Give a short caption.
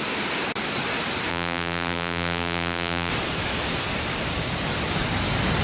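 Sea surf breaking and washing over a rocky, pebbly shore.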